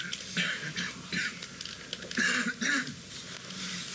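A person's short, breathy vocal sounds, like throat clearing or a cough, in several brief bursts; the loudest comes about two and a half seconds in.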